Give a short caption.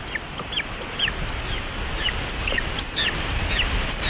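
Golden eagle nestling begging for food as a parent brings prey to the nest.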